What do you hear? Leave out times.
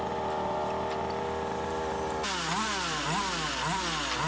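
Taylor 35 two-stroke engine of a fifth-scale RC truck idling steadily.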